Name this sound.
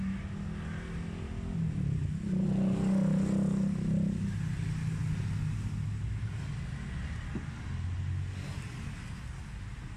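vehicle engine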